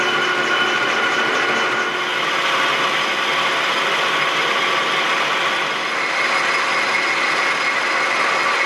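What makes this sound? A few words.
lathe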